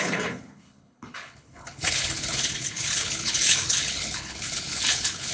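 Manual chain hoist being hauled by hand, its chain rattling through the block with a ratcheting clatter as it carries the hanging engine and gearbox. The clatter sets in about one and a half seconds in and keeps on steadily, after a brief clank at the start.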